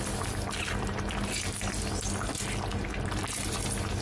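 Sauce simmering around salmon fillets in a cast iron skillet: a soft bubbling with scattered small pops, over a faint steady hum. A brief low thump comes near the end.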